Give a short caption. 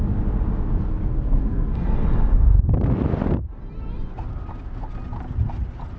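A horse's hooves clip-clopping in a steady rhythm on a paved road, heard from the horse-drawn buggy it is pulling.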